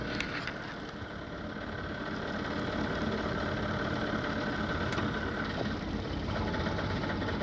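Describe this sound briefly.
Boat engine idling steadily at sea, a low hum over wind and water noise, with scattered sharp clicks and knocks.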